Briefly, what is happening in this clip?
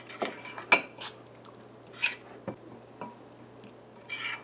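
Metal spoon clinking and scraping against a ceramic bowl while stirring ground spices, garlic and water into a wet curry paste, in irregular sharp strokes that ring briefly.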